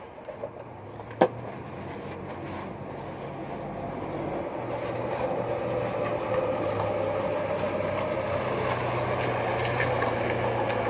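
A motor vehicle's engine gradually getting louder, as if approaching, with a sharp click about one and a half seconds in.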